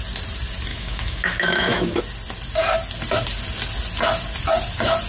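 Chopped onion and sliced garlic sizzling in hot oil in a nonstick frying pan while a spatula stirs them, its scrapes and taps against the pan scattered over the steady sizzle, with a denser burst of scraping about a second in.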